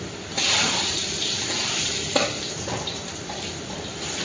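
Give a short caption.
Meat sizzling in hot pans, with a metal utensil knocking and scraping against the pan a few times.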